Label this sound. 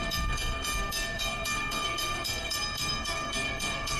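crossing bell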